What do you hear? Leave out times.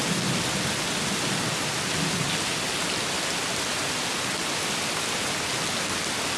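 Steady rain falling, a continuous hiss.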